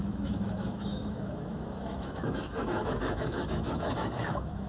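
Expanded polystyrene foam being carved to shape by hand: a noisy scraping in a run of quick strokes, heaviest in the second half.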